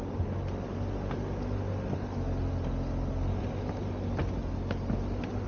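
Steady low machine hum, with a few faint short clicks scattered through it.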